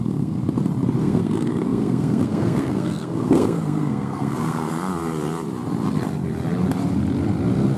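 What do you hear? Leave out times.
Four-stroke trail motorcycle engines revving hard over a dirt track, several overlapping, their pitch rising and falling as the riders throttle on and off.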